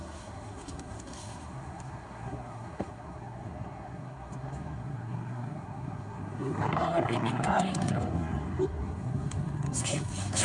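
A motor vehicle's engine rumbling steadily on the road close by, growing louder past the middle as it comes nearer. Brief murmured voices and laughter come in near the end.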